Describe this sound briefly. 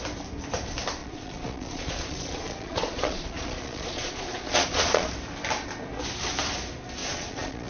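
Plastic courier mailer being cut open with a utility knife and pulled apart: irregular crinkling and rustling of the plastic.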